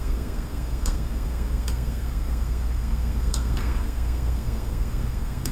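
A few faint computer mouse clicks, irregularly spaced, two of them close together in the middle, over a low steady hum.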